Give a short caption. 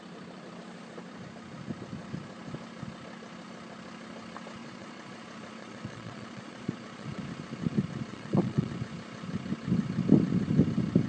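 A car engine idling steadily, heard from inside the car.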